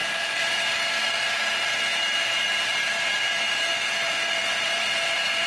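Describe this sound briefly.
TOS FN20 milling machine running under CNC with a steady, multi-tone spindle whine while a Tungaloy face mill dry-cuts a small part.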